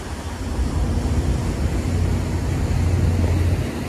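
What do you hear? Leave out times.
Wind blowing across the microphone on the open deck of a fast-moving passenger ferry, over the steady low drone of its engines and the rush of water.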